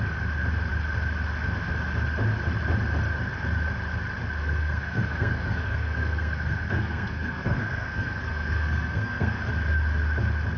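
Light aircraft's four-cylinder Lycoming engine and propeller (Socata Rallye MS.892A Commodore 150) running at low power while taxiing, heard from inside the cockpit as a low, uneven rumble under a steady high whine.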